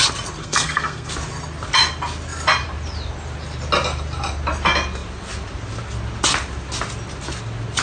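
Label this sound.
ceramic dishes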